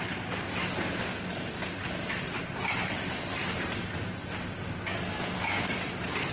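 Automatic pouch-packing machines running: a steady hum under repeated clacks with a short hiss, roughly once a second, as the machine cycles and turns out sachets.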